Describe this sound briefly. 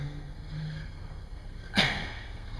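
A man breathing hard during push-ups.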